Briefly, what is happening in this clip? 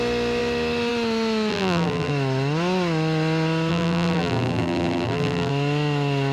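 Gas chainsaw running at full throttle while cutting through a tree trunk.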